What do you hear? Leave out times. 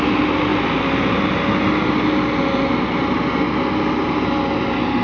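Diesel engine of a JCB tracked excavator running steadily under working load while it digs and swings. The engine note swells and eases a few times as the boom and bucket are worked.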